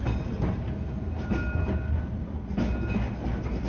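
A Blackpool tram running along the track, heard from inside the car: a steady low rumble with several clacks from the wheels over rail joints, and a faint high whine in the middle.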